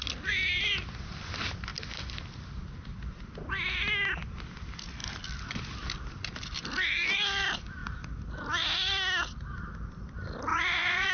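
Domestic cat meowing five times, each call under a second long, with a few faint clicks between the calls.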